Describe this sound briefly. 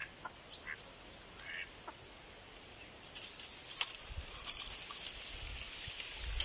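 A hen mallard.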